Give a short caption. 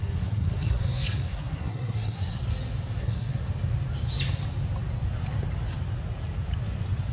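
Outdoor ambience: a steady low rumble, with a few short, high bird chirps and two brief rustling bursts.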